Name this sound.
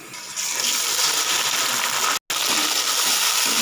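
frying food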